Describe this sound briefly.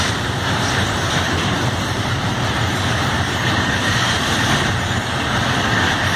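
Empty bauxite freight wagons of a passing freight train rolling along the rails.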